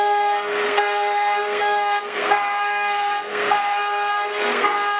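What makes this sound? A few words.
router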